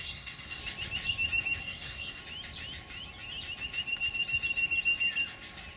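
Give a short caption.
Baya weavers calling: quick down-slurred chirps and chattering.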